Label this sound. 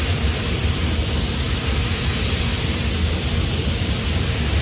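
spray gun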